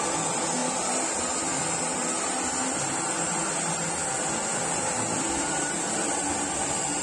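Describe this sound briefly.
Steady, loud machine noise, a continuous hiss and whir that does not change.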